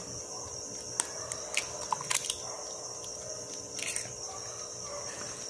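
A raw egg cracked with one sharp tap at the start, then a few light clicks and taps as the shell is pulled apart and emptied. A faint steady high hiss runs underneath.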